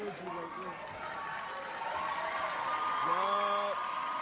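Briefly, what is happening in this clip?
A large crowd cheering and shouting, many voices over one another, with some clapping.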